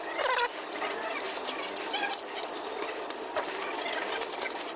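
Hand ratchet clicking in short runs as a bolt on the alternator bracket is turned, with scattered metal clicks over a steady background hiss.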